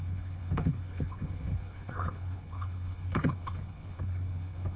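Steady low electrical hum with two sharp computer-mouse clicks, one about a second in and one about three and a half seconds in.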